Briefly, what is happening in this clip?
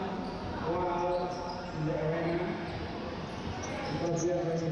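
Players' voices calling out in long, drawn-out shouts that echo around a large sports hall, with dodgeballs bouncing on the court floor.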